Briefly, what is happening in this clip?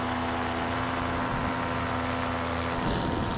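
Paramotor's Vittorazi Moster 185 single-cylinder two-stroke engine and propeller running steadily in flight.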